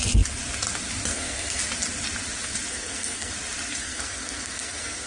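Back bacon rashers frying in a non-stick pan on low heat, the water they were started in boiled off, so the fat is now frying: a steady gentle sizzle with scattered small pops and crackles. A short thump about half a second in.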